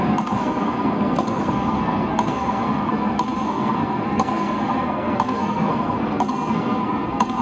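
A metronome ticking once a second over a stadium's public-address system, marking a minute of silence. Beneath it is the steady low hum of a large, hushed crowd in the arena.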